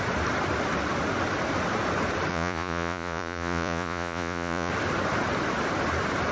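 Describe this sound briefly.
Mountain creek rushing over boulders in white-water rapids.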